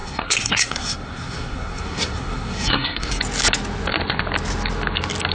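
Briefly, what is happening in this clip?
VAZ-21093's four-cylinder petrol engine idling steadily as it warms up, a low hum heard close up in the engine bay. Irregular sharp crackles and clicks run over it.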